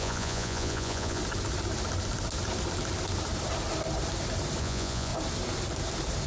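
Wood fire crackling in a stove's firebox: a handful of scattered sharp pops over a faint steady low hum.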